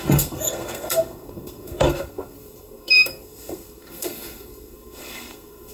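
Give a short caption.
Heat press being clamped shut.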